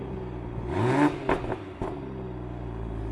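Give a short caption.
BMW M240i xDrive Coupé's turbocharged 3.0-litre inline-six idling steadily at the exhaust tailpipes, blipped several times. Each time the revs climb quickly and drop back to idle.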